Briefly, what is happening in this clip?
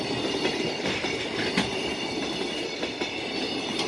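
A container freight train hauled by a blue JR Freight EF510 electric locomotive runs past at speed.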